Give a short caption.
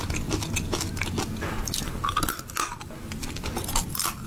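Close-miked crunching and chewing of a hard, fish-shaped candy lollipop, with many sharp crunches in quick succession as it is bitten and chewed.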